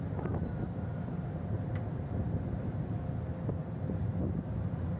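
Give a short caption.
Strong wind buffeting the microphone over the steady low rumble of a ship under way, its engine running and its wake churning.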